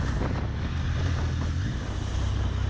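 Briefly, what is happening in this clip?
Triumph Speed Triple 1050's three-cylinder engine running on the move, heard from the rider's seat over wind noise.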